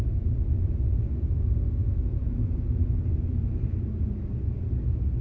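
Steady low rumble of an airport people-mover train running along its guideway, heard from inside the car.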